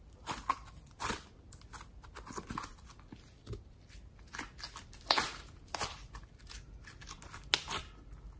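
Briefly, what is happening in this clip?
Hands squishing, stretching and folding glittery homemade slime.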